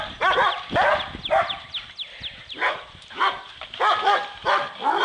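Dogs barking during rough play: short barks about every half second, with a few thin, high falling notes about two seconds in.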